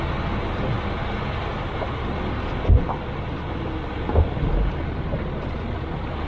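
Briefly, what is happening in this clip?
4x4 vehicle driving on a rough off-road track: a steady low rumble of engine and tyres, broken by three short knocks.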